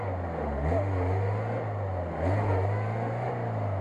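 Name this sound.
car engine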